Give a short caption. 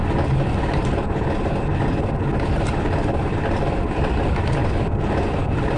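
Steady background noise, with a few faint clicks from pliers handling and twisting copper electrical wires together in a plastic junction box.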